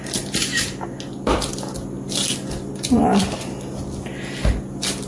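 A kitchen knife cutting through a slab of hard-set chocolate fudge on parchment paper: quiet crunching and crackling, with a few sharp clicks and a dull thump as the blade goes through. The fudge is brittle and breaks like bark rather than slicing cleanly.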